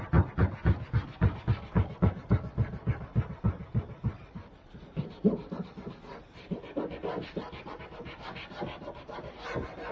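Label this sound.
scrubbing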